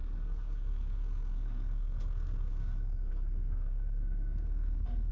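Cabin noise of a Kiira Motors Kayoola bus on the move: a steady low rumble of road and drive noise, with a faint steady whine above it.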